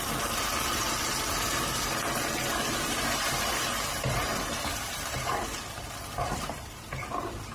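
Water poured into a hot curry in a non-stick wok, which sizzles, the hiss dying away over several seconds as a wooden spatula stirs it through. A few sharp knocks of the spatula against the pan.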